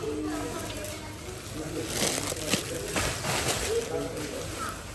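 Indistinct voices of people talking in a shop, with a few brief rustling noises around the middle.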